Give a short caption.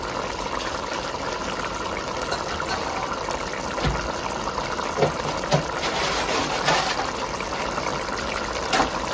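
Mackerel stew simmering steadily in a large metal pot, a low bubbling sound.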